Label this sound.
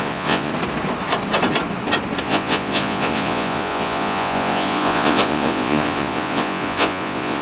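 pliers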